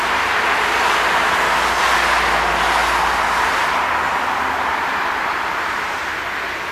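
A vehicle passing by: a rushing noise that swells to its loudest one and a half to two and a half seconds in and then fades, with a low rumble that drops away about four and a half seconds in.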